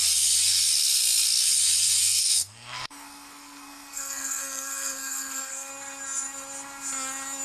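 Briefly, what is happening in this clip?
A small handheld electric power tool running.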